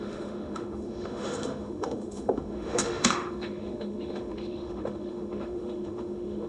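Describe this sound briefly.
A person chewing a breakfast of eggs and sausage close to the microphone.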